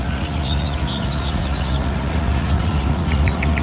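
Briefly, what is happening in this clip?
Morning chorus of many songbirds: overlapping chirps, whistles and fast trills over a steady low rumble.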